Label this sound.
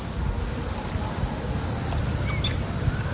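outdoor ambience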